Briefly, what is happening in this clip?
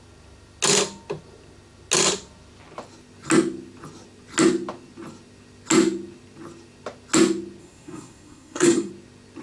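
Royal Enfield motorcycle's electric fuel pump priming: a click.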